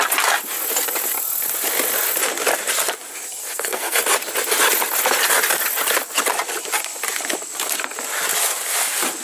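Cardboard shipping box being ripped open by hand: a dense, irregular run of crackling tears and rustles, with sharp snaps as the flaps give way.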